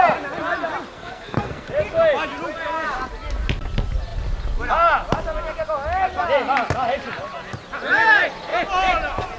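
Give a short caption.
Voices calling and shouting across an outdoor football pitch, not clear enough to make out, with a few sharp thuds of the ball being kicked.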